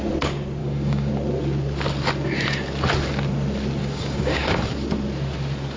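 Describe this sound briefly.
Wooden pallet being worked loose by hand from packed snow.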